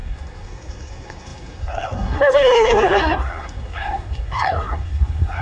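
Puppies giving high, wavering yelping cries while they chase: one long cry about one and a half seconds in, then a few shorter ones.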